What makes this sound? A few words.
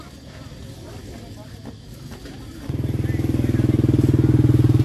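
motorcycle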